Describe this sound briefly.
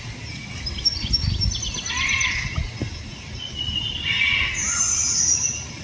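Small birds chirping and calling on and off.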